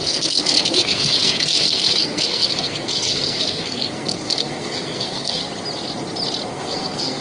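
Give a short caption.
Swallows twittering.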